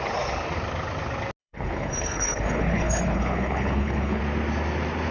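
Hino 500 truck's diesel engine running as the truck pulls away, a steady low engine sound. In the first second and a half there is a broad rushing noise, cut off by a brief dropout.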